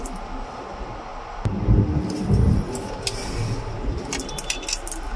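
A scattering of light clicks and taps from pressing the Chery Tiggo 5X's dashboard buttons to switch on the infotainment screen, with a few dull low bumps in the middle.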